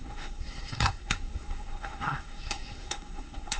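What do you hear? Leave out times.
Light, irregular clicks and taps of a small screwdriver and fingers on screw terminals and the plastic case while a wire is fastened into a terminal, about a dozen sharp ticks spread unevenly.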